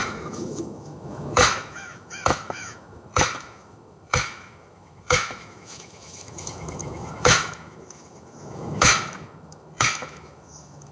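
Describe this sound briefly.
Batoning: a wooden branch strikes the spine of a D2-steel Bobcat kukri-bowie knife, driving the blade down through a split of solid firewood.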